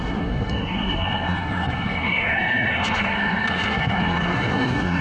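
Traffic noise heard from inside a car's cabin: a low, steady rumble of engine and road. From about half a second in, several steady high-pitched tones from the surrounding traffic are layered over it and hold for several seconds.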